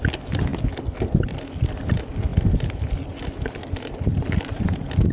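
Mountain bike riding fast over a rough dirt and gravel trail: tyres crunching on the ground and the bike rattling over bumps, with rapid irregular thumps and clicks.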